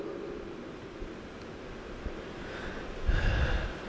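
Low hiss through a close handheld microphone, then about three seconds in a breath taken close into the microphone.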